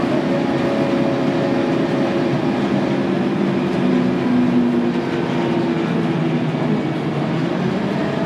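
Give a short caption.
Scania K280UB bus heard from inside while under way: its rear-mounted 9-litre five-cylinder turbo diesel (Scania DC9) and ZF Ecomat six-speed automatic give a steady drone with a humming whine.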